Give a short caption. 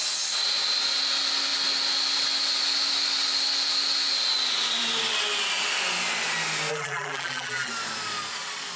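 Table saw running at speed with a steady high whine as a walnut board is ripped into thin strips.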